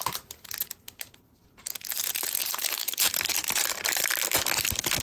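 Wrapper of a 2021-22 O-Pee-Chee hockey card pack being torn open and crinkled. Light rustling at first, then a dense, crackly tearing about one and a half seconds in that lasts about three seconds.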